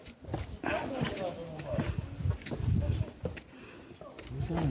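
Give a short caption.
Footsteps scuffing and knocking on uneven stone steps as people climb, in an irregular, uneven pattern, with handling noise from the phone and now and then an indistinct voice.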